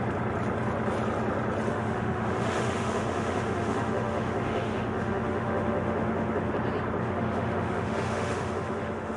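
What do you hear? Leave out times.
Boat engine running steadily.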